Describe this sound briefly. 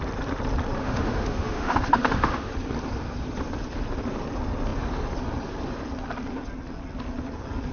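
Wind rushing over the camera microphone and the rolling rumble of a Commencal Meta SX mountain bike's tyres and frame on a dirt downhill trail, steady throughout.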